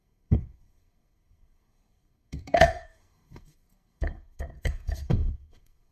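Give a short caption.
Plastic parts of a mini food processor being handled and set down.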